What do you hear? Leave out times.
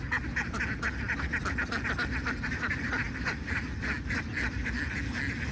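A large flock of domestic ducks quacking.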